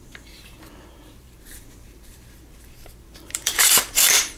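Stag Arms Stag-15 AR-15's action worked by hand after a few seconds of faint handling: a short metallic slide, then a sharp metal snap as the bolt carrier group runs forward.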